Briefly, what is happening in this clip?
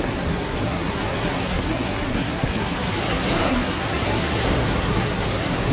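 Whitewater river rapids rushing, a dense steady wash of water noise, with wind buffeting the microphone.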